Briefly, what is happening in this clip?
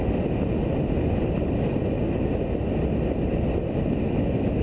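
Car driving at road speed, heard through a GoPro mounted on the hood: a loud, steady rush of wind and road noise.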